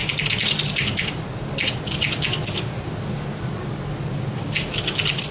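Clicky mechanical keyboard with Cherry MX Blue switches being typed on, in three quick runs of keystrokes: one right at the start, one about one and a half seconds in, and a short one near the end.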